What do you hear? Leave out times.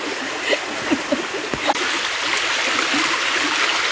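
River water flowing.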